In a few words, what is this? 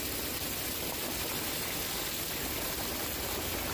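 rain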